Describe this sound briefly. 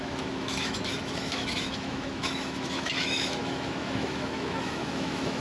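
Steel spatulas scraping and clicking on a flat-top griddle, in clusters of quick strokes with a few sharp taps, over a steady sizzle of bread frying in butter and egg.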